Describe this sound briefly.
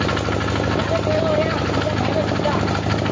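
A small 4 hp diesel engine running with a rapid knocking beat while it drives a 22 hp Eicher diesel engine round through a V-belt, cranking the bigger engine to get it started.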